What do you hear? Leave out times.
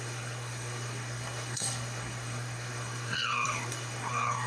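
Four-week-old Birman kittens mewing.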